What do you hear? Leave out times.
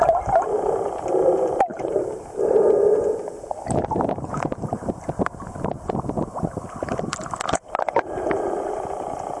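Muffled water sound picked up by a camera moving underwater.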